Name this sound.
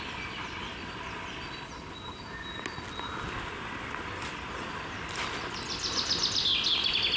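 bird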